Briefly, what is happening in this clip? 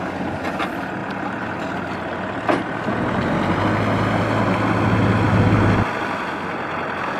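Kubota tractor's diesel engine running under load as it drags a trailer through a muddy rice field.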